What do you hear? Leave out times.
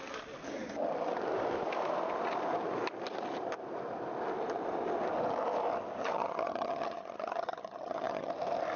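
Skateboard wheels rolling on rough tarmac, a steady grinding roll, broken by several sharp clacks of the board popping and landing tricks.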